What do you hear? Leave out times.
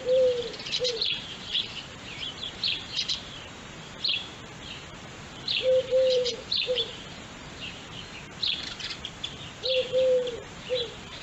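Small songbirds chirping and twittering in quick high notes throughout.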